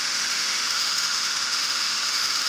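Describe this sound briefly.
P-51 Mustang's liquid-cooled V-12 engine and propeller running steadily in flight, heard from inside the cockpit as an unbroken loud drone with a strong steady hiss over it.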